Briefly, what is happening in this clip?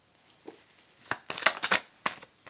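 Tarot cards being handled and drawn from the deck.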